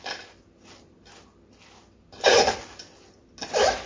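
Shredded cabbage, red cabbage and carrot being tossed by gloved hands in a stainless steel bowl: rustling swishes, a few soft ones and then two louder ones in the second half.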